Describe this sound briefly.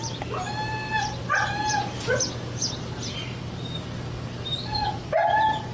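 A domestic animal crying: a long series of short whining calls, each rising and falling in pitch.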